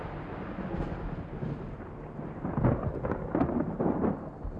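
Thunder rumbling over steady rain, with a louder run of crackling peals about three to four seconds in.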